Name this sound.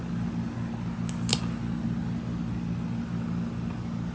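room tone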